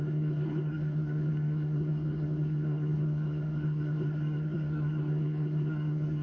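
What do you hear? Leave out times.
Steady cabin drone of a Boeing 737-900 taxiing, its jet engines at idle: a constant low hum with a few fainter steady tones above it.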